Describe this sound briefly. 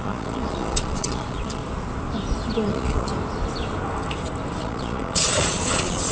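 A few small clicks over quiet outdoor background.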